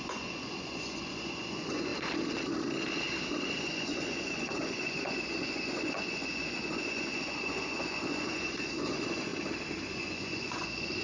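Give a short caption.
Live steam model locomotive with its throttle cracked open at just under 20 psi: steam hissing and spitting through cold cylinders that are still warming up, over the steady rush of the gas blowlamp firing the boiler.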